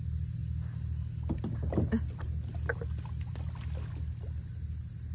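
A small hooked catfish splashing at the water's surface beside a fishing kayak as it is reeled up and lifted out, a cluster of short splashes and knocks between about one and a half and three and a half seconds in, over a steady low hum.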